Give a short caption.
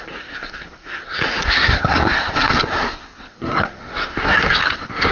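Handling noise from a small action camera: irregular rubbing, scraping and knocks against its body and microphone as it is turned over and moved about.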